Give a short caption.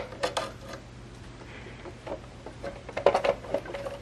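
A screwdriver working the small screws of a receipt printer's metal interface-module bracket, with scattered light clicks and ticks of metal tool on screw and bracket at irregular intervals.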